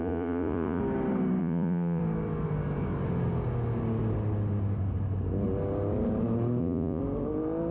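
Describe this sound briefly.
Triumph Daytona 675's three-cylinder engine under hard racing use, recorded on board: its pitch climbs in steps through the gears under acceleration and falls back under braking, again and again.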